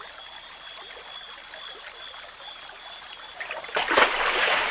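A splash into water about four seconds in, from a rocket frog landing in a pool, followed by water sloshing and trickling as it settles. Before it, faint night ambience with a thin steady high tone.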